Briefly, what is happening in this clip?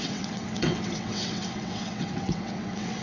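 Frozen gyoza frying in a pan, a steady sizzle broken by several clatters of pan and utensils.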